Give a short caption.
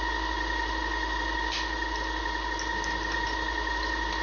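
Milling machine spindle running with a steady whine while a 12 mm roughing end mill cuts a slot in a cast iron block.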